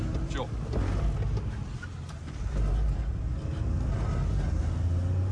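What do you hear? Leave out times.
Toyota GR Corolla's turbocharged 1.6-litre three-cylinder engine revving hard under full acceleration, heard from inside the cabin.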